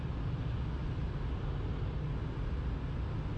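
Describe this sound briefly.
Steady rush of airflow around a glider's cockpit and canopy in engineless gliding flight.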